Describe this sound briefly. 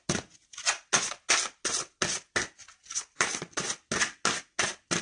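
A deck of oracle cards shuffled in the hands.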